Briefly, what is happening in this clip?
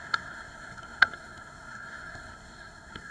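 Bicycle rolling along a path, picked up by a camera mounted on the handlebars.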